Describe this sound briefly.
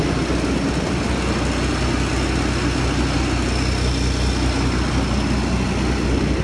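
Silage bagging machine running steadily under load, its engine droning as chopped corn silage is fed through it.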